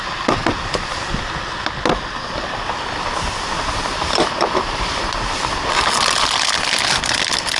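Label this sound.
packaging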